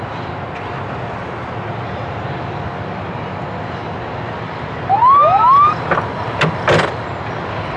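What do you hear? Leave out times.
Steady city traffic noise.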